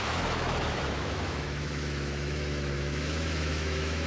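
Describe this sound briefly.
Army Land Rover Perentie four-wheel drive driving on a rough dirt track: its diesel engine running steadily, the pitch shifting up and down with speed, over tyre and gravel noise.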